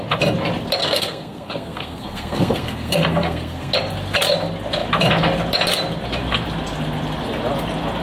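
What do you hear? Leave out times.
Irregular metallic clicks and clinks from the mechanism of a Fuller 33 kV on-load tap changer as it is hand-cranked, moving the contact carriages along their helical drive shafts.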